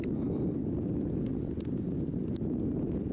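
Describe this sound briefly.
Bicycle riding through fresh, unpacked snow: tyres crunching and rumbling over the snow, with wind rumble on the microphone.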